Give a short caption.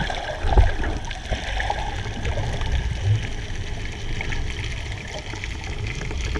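Muffled underwater sound heard through a GoPro Hero3's waterproof housing: a low water rush with scattered faint clicks.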